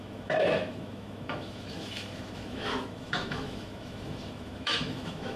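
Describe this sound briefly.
Scattered clinks and knocks of a utensil and lid on a stainless steel saucepan of rice being stirred.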